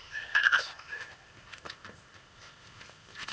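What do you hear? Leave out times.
RV sewer hose and its plastic fittings being handled: scattered clicks, knocks and rustles as the hose is uncoupled from the trailer's tank outlet and lifted.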